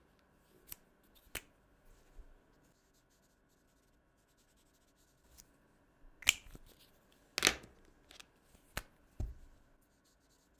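Faber-Castell felt-tip markers being handled over paper: a scattering of short, sharp plastic clicks and taps, the loudest two about six and a half and seven and a half seconds in, with faint scratching of marker strokes between.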